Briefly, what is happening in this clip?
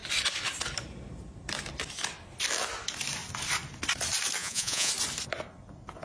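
Scattered clicks and taps from handling a portable label printer over a faint steady hum.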